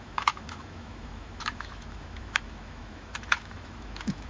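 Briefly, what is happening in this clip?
Irregular sharp plastic clicks and taps from a toy RC helicopter's plastic transmitter being handled, as its battery compartment is worked and its back cover is fitted.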